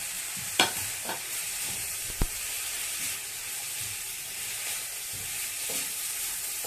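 Wooden spatula stirring grated coconut into chopped banana stem in a pan, clicking and scraping against the pan over a steady sizzle. A sharp knock about two seconds in is the loudest sound.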